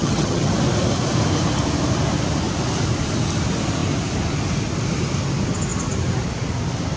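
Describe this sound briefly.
Steady rushing outdoor background noise, heaviest in the low end, with no distinct events.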